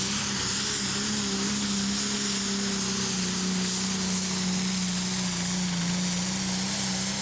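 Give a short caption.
Diesel engine of a John Deere smoker-class pulling tractor under full load, pulling a sled and running hard at a steady high pitch.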